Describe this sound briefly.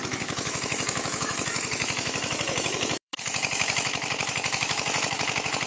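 A small engine running steadily with a fast, even chugging pulse.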